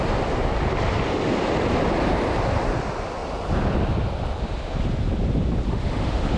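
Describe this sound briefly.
Surf breaking and washing up a sandy beach, with wind buffeting the microphone.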